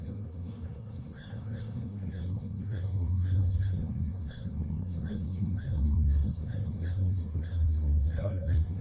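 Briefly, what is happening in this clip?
Baby macaque giving short coo calls that fall in pitch, a faint one early.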